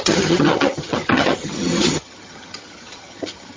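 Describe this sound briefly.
Woodworking shop noise.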